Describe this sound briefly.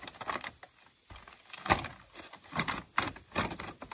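Scattered sharp knocks and taps from handwork.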